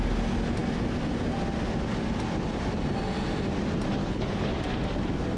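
Sport bike riding along a street: the engine running under a loud, steady rush of wind over the camera microphone, starting abruptly.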